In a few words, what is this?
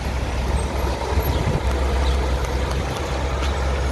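car engine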